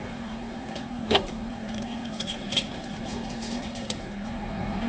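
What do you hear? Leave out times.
A few light clicks and taps from a metal flue gas probe being handled and pushed into a flue pipe.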